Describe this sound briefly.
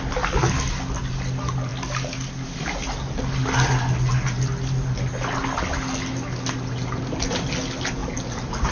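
Kayak paddle strokes: the blade dipping into calm lake water.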